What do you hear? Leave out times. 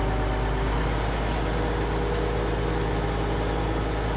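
Diesel dump truck: a few short beeps.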